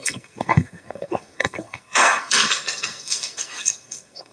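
Handling noise close to a laptop's microphone: scattered light clicks and knocks, with a louder rustling rush about one and a half seconds in.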